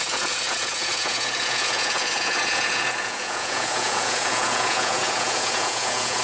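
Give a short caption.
Vertical metal-cutting bandsaw running and cutting through a metal plate: a steady motor hum under the blade's continuous hiss.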